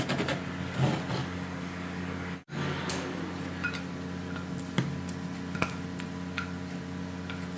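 A small kitchen knife sawing through an orange on a wooden cutting board in quick, rapid strokes, followed after a short break by scattered light taps and clinks as orange slices are set down on a plate, over a faint steady hum.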